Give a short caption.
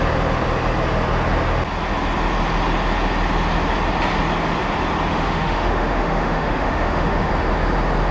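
Diesel multiple unit engine running at a railway station, heard across three shots joined by abrupt cuts.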